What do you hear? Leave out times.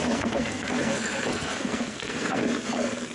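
Mountain bike ridden fast down a rocky trail: a steady rush of tyre and wind noise, with constant rattling and irregular knocks as the bike hammers over rocks.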